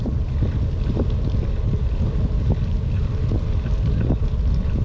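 Wind buffeting the microphone of a camera mounted on a moving bicycle, a loud, steady low rumble, with scattered small clicks and knocks from the ride.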